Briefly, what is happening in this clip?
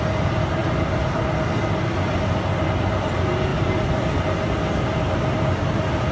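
Steady industrial din of heat-treatment equipment: the pit furnaces' top-mounted motors running and the agitated quench tank churning, with a steady whine over an even rumbling hiss.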